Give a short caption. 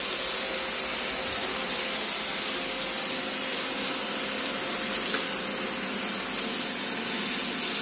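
An iRobot Roomba e5 and an Aldi robot vacuum running on a tile floor, picking up paper confetti.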